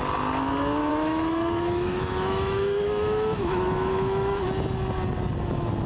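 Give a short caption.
Suzuki sportbike engine heard from on board at track speed, with wind rush.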